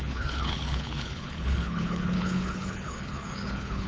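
A steady low engine hum, like a motor vehicle, that comes in about two seconds in, over a low outdoor rumble.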